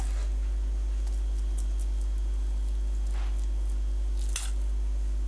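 A steady low electrical hum, with a few brief scrapes and a sharper knock of a metal spoon against a metal bowl as almond cream is scooped out and spread onto pastry.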